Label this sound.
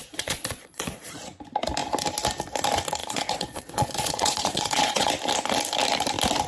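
tea bag wrapper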